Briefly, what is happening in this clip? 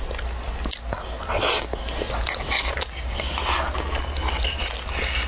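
Close-miked eating sounds: chewing and lip noises on a soft, creamy dessert, with scattered clicks and scrapes of a metal spoon inside a small tin can, over a steady low hum.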